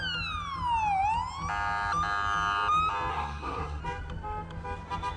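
City street traffic: vehicle horns honking and an emergency-vehicle siren sweeping down and back up about half a second in, over a steady low rumble of engines.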